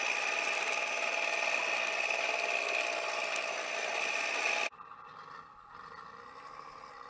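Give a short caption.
Radio-controlled model Chieftain tank driving along a tarmac road, its drive running steadily with a high whine up close.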